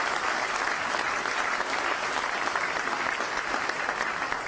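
Audience applauding: many hands clapping at a steady level, easing off near the end.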